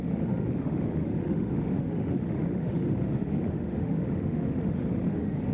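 Steady, low cabin noise of an easyJet Airbus A319 in flight, heard from a window seat: the drone of the jet engines and the rush of air over the fuselage, with no change in pitch or level.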